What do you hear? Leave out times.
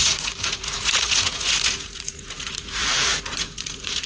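Clear plastic protective film on a diamond painting canvas crinkling and crackling as it is pressed and smoothed with a plastic spatula to work out creases.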